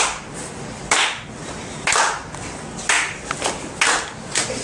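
Sharp hand claps about one a second, with a few quicker, softer claps in between toward the end.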